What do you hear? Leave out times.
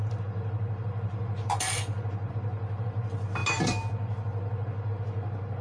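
Kitchenware clinking and clattering: a stainless steel bowl knocking against a ceramic soup pot and a glass lid being handled and set on the pot. The sound is a few small clicks and three louder clatters, over a steady low hum.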